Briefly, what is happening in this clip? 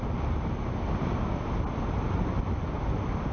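Steady rushing noise of a vehicle driving along a paved road at speed, a mix of tyre roar and wind noise.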